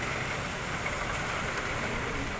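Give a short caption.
Puppies lapping and chewing softened dog food from a shared bowl: scattered faint wet ticks over a steady hiss.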